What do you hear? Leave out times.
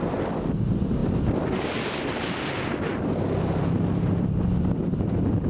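Heavy wind noise on the microphone of a Honda ST1100 Pan European motorcycle riding at speed.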